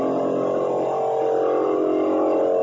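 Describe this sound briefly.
Floor drum sander running while it is pushed across a hardwood floor, together with a shop vacuum pulling its dust through a cyclone separator. A loud, steady drone whose pitch rises and falls slowly as the load changes.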